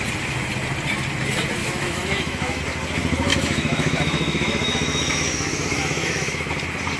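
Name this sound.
motorcycle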